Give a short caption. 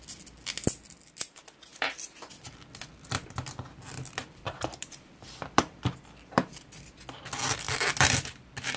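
Small pieces of sususkkang craft stick being handled and pressed onto paper: irregular rustling, scratching and light clicks.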